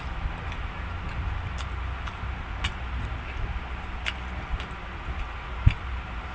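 Close-up chewing and mouth sounds of a person eating pizza: irregular soft clicks and smacks over a steady low hum, with one louder knock about five and a half seconds in.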